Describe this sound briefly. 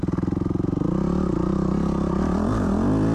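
Yamaha WR250F's single-cylinder four-stroke engine revving up and down as the trail bike is ridden over rough dirt, its pitch rising and falling over and over.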